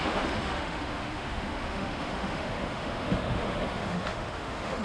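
Sea surf washing against a rocky shore: a steady rush of breaking waves, in rough seas with big swells.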